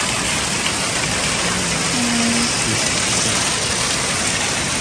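Steady splash of a water spout pouring from the wall into a nearly empty tiled pool, the stream landing in the shallow water at the bottom.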